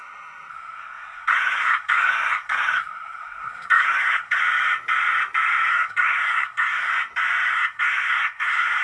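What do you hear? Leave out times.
A G scale model steam locomotive's sound unit hisses steadily.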